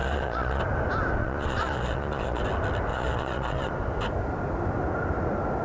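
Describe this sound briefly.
Jet engines of a Boeing 787-8 rumbling on the landing rollout, slowly fading, with a faint whine that drifts lower as the engines spool down.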